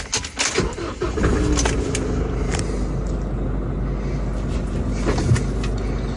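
2018 Isuzu D-Max 1.9-litre diesel engine started from inside the cab: a few clicks of the key, then the engine catches about a second in and settles into a steady idle.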